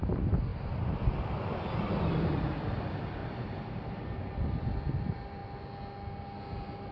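Quiko Rotello electric swing-gate operators running steadily as they drive the two leaves of an aluminium gate closed, with a faint steady whine in the second half. Gusty wind buffets the microphone throughout.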